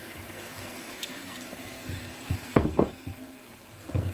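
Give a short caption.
Chicken and vegetable stir-fry sizzling in a frying pan, stirred with a utensil that knocks and scrapes against the pan now and then.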